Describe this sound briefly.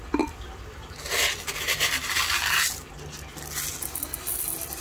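Small aquarium gravel poured from a plastic cup into a glass fish bowl and shifted by hand, a rattling hiss in several runs.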